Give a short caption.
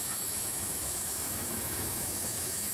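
Coal gondolas of a train rolling past close by on a curve: a steady rumble of steel wheels on rail with a continuous high-pitched squeal, typical of wheel flanges rubbing the curving rail.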